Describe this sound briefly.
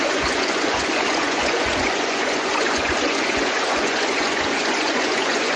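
Small brook flowing steadily.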